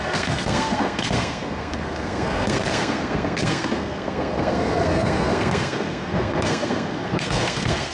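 Aerial fireworks going off: a dozen or so sharp bangs and pops at irregular intervals, several close together near the end.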